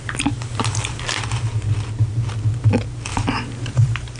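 Scattered soft clicks and crackles of close-miked mukbang eating sounds, from the paper-wrapped burger being handled and from chewing, over a steady low hum. The sharpest click comes about four seconds in.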